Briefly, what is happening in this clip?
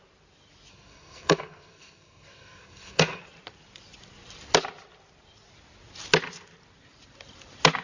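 Axe chopping into a log.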